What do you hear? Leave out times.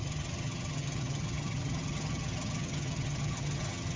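Car engine idling steadily. The A/C compressor clutch stays disengaged: the high-pressure switch is faulty.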